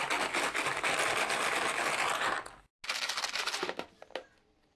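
Fried rice-flour crisps rattling inside a closed plastic box as it is shaken to coat them with chilli powder and chaat masala: a fast, dense rattle that cuts off about two and a half seconds in, starts again briefly, and ends with a few single clicks.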